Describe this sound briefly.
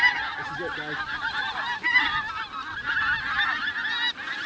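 A large flock of pink-footed geese calling in flight overhead: a dense chorus of many overlapping honks.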